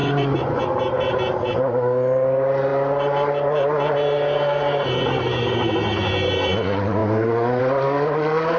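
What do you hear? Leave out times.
Motorcycle engine heard from the rider's seat.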